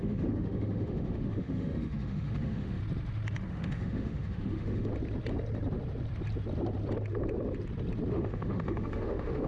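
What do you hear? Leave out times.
Predator 212cc single-cylinder four-stroke engine on a Mudskipper longtail mud motor running, driving a canoe.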